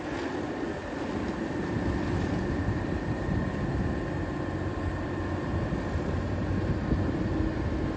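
JCB Fastrac tractor running a direct-drive, PTO-driven Major Cyclone mower as it chops into a wet square bale of wheat straw: a steady mechanical drone and rumble that grows louder about a second in. The bale is being shaved down a little at a time so the mower does not break a shear bolt.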